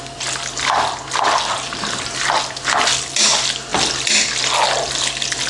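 A spoon stirring a wet, creamy noodle mixture in a cooking pot: repeated squelching, sloshing strokes about twice a second, with light clicks of the spoon against the pot. A steady low hum runs underneath.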